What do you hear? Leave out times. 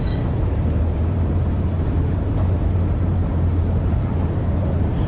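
Steady workshop noise with a low hum, and a few scattered metallic clinks of tools and parts being handled at a truck's front wheel hub.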